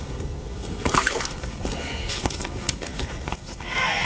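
Water sloshing and splashing as a bream is slipped into a mesh keepnet held in shallow river water. Near the end a wailing tone that rises and falls about twice a second starts up.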